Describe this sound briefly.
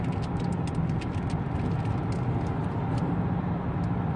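Steady road and engine noise of a car cruising at freeway speed, heard from inside the cabin, with a low rumble.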